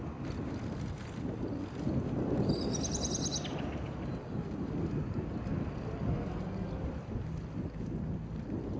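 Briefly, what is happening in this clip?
Wind buffeting the microphone of a camera carried on a moving bicycle, an uneven low rumble mixed with tyre and road noise.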